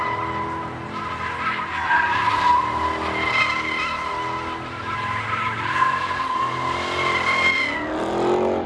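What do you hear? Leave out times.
A car doing burnout donuts.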